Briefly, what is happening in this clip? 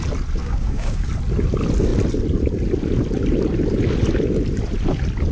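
Kayak being paddled on a river: water splashing from the paddle blades and running along the plastic hull, over a steady low rumble of wind on the microphone.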